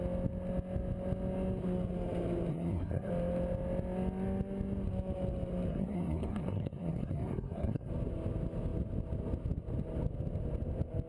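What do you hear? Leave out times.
Toyota-engined Triumph Spitfire running hard through an autocross course. The engine revs climb under full throttle and drop back again and again.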